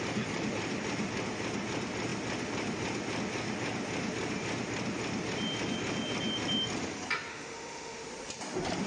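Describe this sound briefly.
Double-line side-welding and bottom-sealing plastic bag machine running: a steady mechanical clatter.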